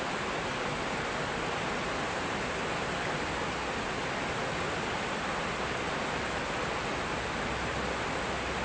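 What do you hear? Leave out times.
Fast river water rushing over rocks in shallow rapids, a steady unbroken rush.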